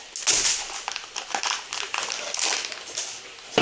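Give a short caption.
Cardboard packaging being handled as a small box is opened and its contents lifted out: irregular rustling and crinkling with small clicks.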